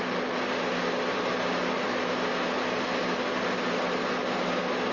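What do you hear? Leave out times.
LG LHD659BL dehumidifier running with its housing off: its fan and compressor give a steady hum with a constant rush of air.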